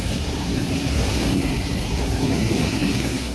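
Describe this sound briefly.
Diesel-hauled Bangladesh Railway express passenger train passing at speed.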